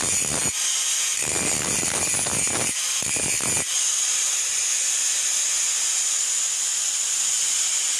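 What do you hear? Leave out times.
Handheld electric angle grinder running at speed, its abrasive disc grinding the steel of a knife blank cut from a motorcycle brake disc. Over the motor's steady high whine.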